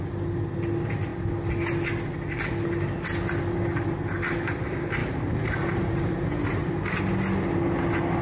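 Small blade tip scraping the seeds out of a slit bitter gourd over a ceramic plate: faint, irregular scratching and light clicks, a little sharper near the end. A steady low hum runs underneath.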